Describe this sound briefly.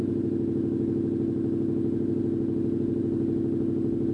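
Cammed 1996 Mustang GT 4.6 L V8 with long-tube headers, an off-road H-pipe and Borla S-Type mufflers, idling steadily.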